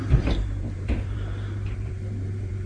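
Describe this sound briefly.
Scattered indoor knocks and clicks over a steady low hum.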